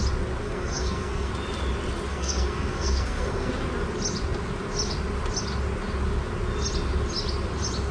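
Honeybees buzzing around an open Langstroth hive, a steady low hum, over a low rumble. Short high chirps repeat about every half second to second throughout.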